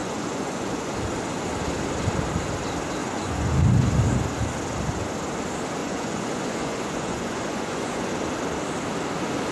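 Steady outdoor background hiss, with a brief low rumble about three and a half seconds in.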